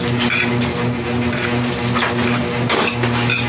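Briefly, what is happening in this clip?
Metal fork clinking and scraping against a plate in irregular short knocks while twirling palabok noodles, over a steady low hum.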